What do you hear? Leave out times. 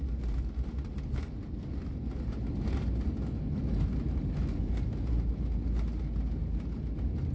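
Airbus A320neo cabin noise at landing.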